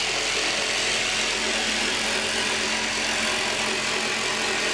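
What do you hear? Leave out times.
Jigsaw running steadily as it cuts a curve through 18 mm chipboard, an even motor drone with a strong hiss.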